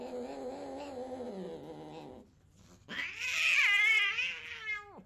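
Persian cats mating: a long, low yowl, then after a short pause a loud, high-pitched scream that drops in pitch as it ends, the female's cry at the end of mating as she turns on the male.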